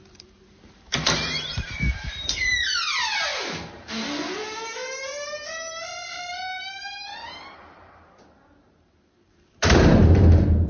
Sound effects > Other
Cell/Vault door open, creak and slam
This is a field recording of a heavy, armoured door opening and closing in a police custody centre somewhere in the North of England. The first 'bleep' is the sound of the access card triggering the lock, followed by the creak of opening, the creak of the door closing on the shutter before the reverberant 'slam' of the door itself closing. Recorded using the iPhone voice memo app with the stock microphone, in a 3x5m concrete room.
carceral-systems, dungeon